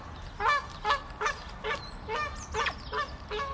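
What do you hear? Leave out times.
Young secretary bird giving its juvenile calls.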